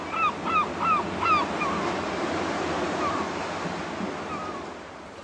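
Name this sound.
surf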